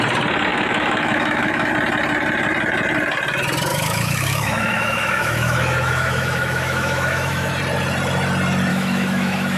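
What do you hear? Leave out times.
DIY mini tractor running.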